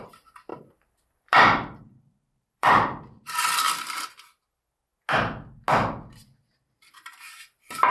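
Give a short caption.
Mortising axe chopping into a wooden plank to cut a mortise: a dozen or more sharp wooden chops at irregular intervals, with stretches of scraping between them as the blade works the chips out.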